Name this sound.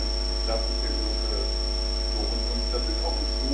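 mains hum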